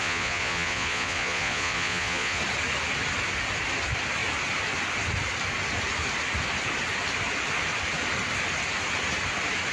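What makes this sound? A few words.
rain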